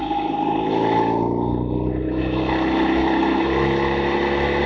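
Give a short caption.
A BMW R 1200 GS boxer-twin engine running hard at track speed, heard from a camera mounted on the bike.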